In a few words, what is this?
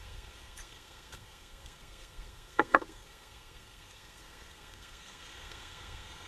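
clay bowl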